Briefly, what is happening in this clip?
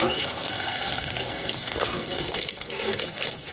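Small fish frying in hot oil in a kadhai, a steady sizzle, with a steel slotted spoon scraping and clinking against the pan several times as the fried pieces are lifted out.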